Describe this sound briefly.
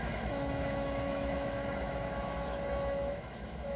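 Approaching Indian Railways locomotive's horn sounding two long blasts.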